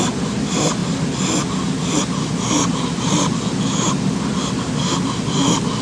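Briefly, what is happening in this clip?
Small long-haired dog snoring faintly in its sleep.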